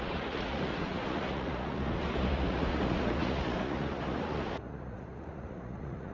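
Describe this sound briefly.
Rushing whitewater of a river rapid heard up close, a steady dense rush of churning, splashing water.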